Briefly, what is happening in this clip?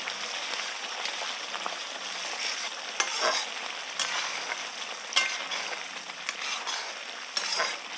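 Roselle (kudrum) and jaggery sizzling in hot mustard oil with fried garlic in an aluminium kadhai. A spatula stirs and scrapes the pan in repeated strokes over a steady frying hiss.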